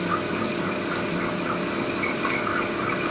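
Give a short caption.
CNC lathe boring out a hydraulic piston rod with a 30 mm HSS twist drill under flood coolant: coolant spraying and splashing steadily, with faint intermittent whistling from the cut.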